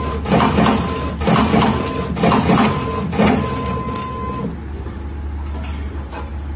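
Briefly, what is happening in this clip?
CC-330 automatic card cutter running an edge-mode cutting cycle.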